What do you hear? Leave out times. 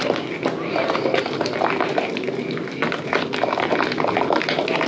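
Soaked bar of Purbasari red antibacterial soap being squeezed and pressed into thick lather, giving irregular small wet clicks, pops and squelches.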